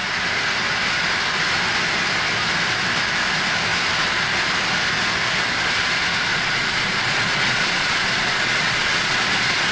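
Loud, steady running noise of a Southern Pacific AC-11 cab forward steam locomotive climbing grade, heard from the front of the engine: exhaust and wheel-on-rail noise blend into one even rush.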